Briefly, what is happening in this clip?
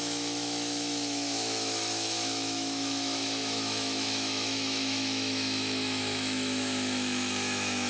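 Pulling trucks' engines running at full throttle while dragging a weight-transfer sled.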